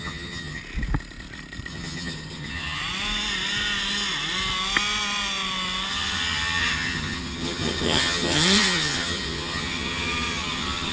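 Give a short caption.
Small top-handle chainsaw idling.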